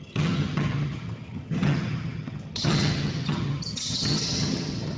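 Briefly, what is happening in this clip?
Basketball dribbled on a hardwood gym floor.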